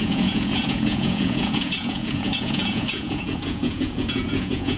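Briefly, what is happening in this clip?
Single-cylinder 'Peter' diesel engine running steadily with a rapid even beat, driving a mustard-oil expeller through a flat belt and pulley.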